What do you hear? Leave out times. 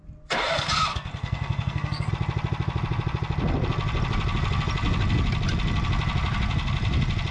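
Motor Sich walk-behind tractor engine running under load while ploughing, with a fast, even firing beat.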